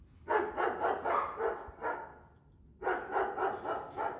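Two quick runs of short, sharp animal calls, each run six or seven calls in about a second and a half. The second run starts about three seconds in.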